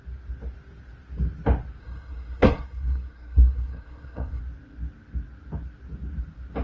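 Small plastic rolling pin rolled back and forth over modelling clay on a wooden tabletop: faint, irregular soft thumps and knocks, with a sharper click about two and a half seconds in.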